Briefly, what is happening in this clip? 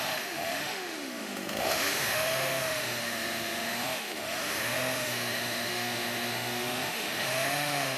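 Husqvarna chainsaw ripping lengthwise along a pine log.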